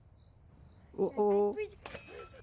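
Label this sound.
cricket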